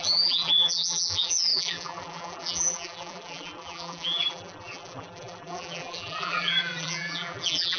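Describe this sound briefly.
Young blackthroat (black-throated canary) singing in phrases of quick, high chirps and trills, with short pauses between phrases.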